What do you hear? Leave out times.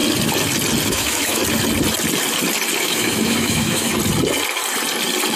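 Tap water running steadily into a plastic bucket.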